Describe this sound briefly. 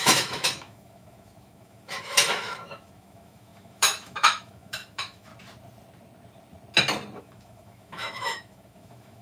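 Crockery and cutlery clinking and clattering in several short bursts.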